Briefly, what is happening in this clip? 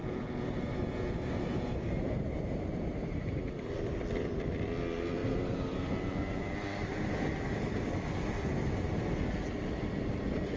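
Small two-stroke moped engine running hard at race speed.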